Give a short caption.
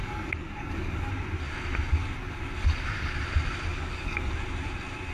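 Steady wind rush and low road rumble from a camera riding on a moving vehicle, with scattered sharp knocks as it jolts over bumps and potholes.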